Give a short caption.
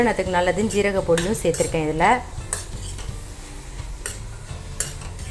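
Metal spoon stirring grated carrot and cabbage in a stainless-steel kadai over the heat, scraping the pan with a few sharp clinks of spoon on steel, over a light sizzle.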